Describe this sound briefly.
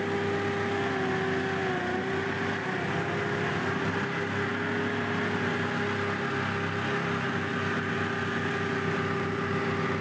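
Hovercraft engine and fan running steadily as the craft travels over grass: a loud, even drone with a strong humming tone that dips slightly in pitch now and then.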